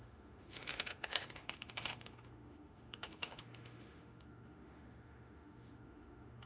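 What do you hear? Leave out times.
Hands handling vinyl transfer tape and its paper backing and moving a plastic squeegee and an acrylic bottle about on a glass craft mat: scattered light taps, clicks and crinkles at an irregular pace.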